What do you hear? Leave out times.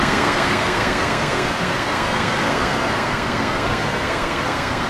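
Sea surf breaking and washing over a rocky shore: a steady rush of waves that swells now and then.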